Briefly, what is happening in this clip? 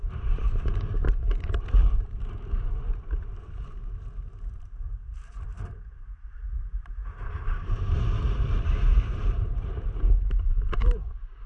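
Strong wind buffeting the camera's microphone, a deep rumble that rises and falls in gusts.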